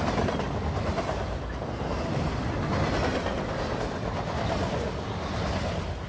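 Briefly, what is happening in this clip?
Diesel freight locomotive sounding its horn in several blasts for a level crossing.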